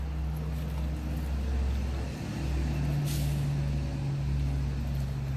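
Heavy vehicle engine running steadily with a low hum, and a short air-brake hiss about three seconds in.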